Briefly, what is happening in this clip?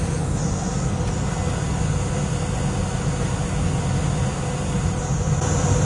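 Hot air rework station blowing steadily while reflowing a small surface-mount chip: a low, even rush of air with a faint high whine over it.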